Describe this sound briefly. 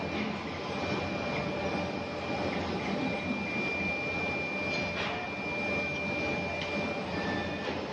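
Steady, loud industrial noise of a foundry floor: a dense mechanical rumble with a high, steady whine that fades out and comes back.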